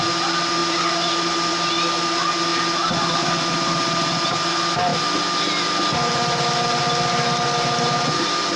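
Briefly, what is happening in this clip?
Homemade 3D printer's stepper motors whining steadily as it prints, with rising and falling pitch glides a few times as the axes speed up and slow down, and a few sharp ticks.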